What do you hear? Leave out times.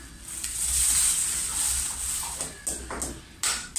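Eggs being cracked against a plastic mixing bowl and dropped into batter: a run of short light taps and cracks.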